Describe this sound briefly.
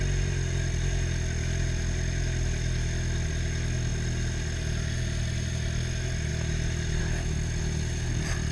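Sport motorcycle engine running while riding.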